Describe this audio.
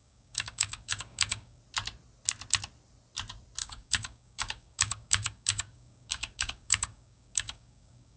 Mechanical Keyboard Typing Cherry Blue Switches
This is pressing keys on my HyperX FPS keyboard with cherry blue mechanical switches. Recorded with a lapel microphone and a phone.